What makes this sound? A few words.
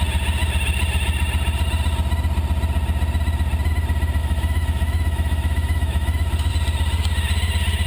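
motorcycle engine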